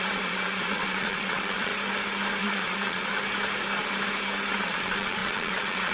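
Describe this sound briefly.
Electric stand mixer running steadily at speed, its motor giving a constant hum with a whirring beater in the steel bowl.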